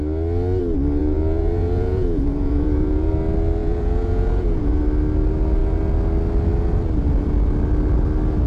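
Sport bike engine accelerating up through the gears: its pitch climbs and drops back at four upshifts, each climb slower than the last, then holds nearly steady at cruising speed. Heavy wind rumble on the microphone runs underneath.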